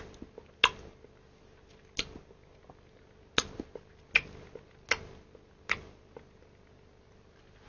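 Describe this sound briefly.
Mouth noises of someone eating a soft, creamy dessert.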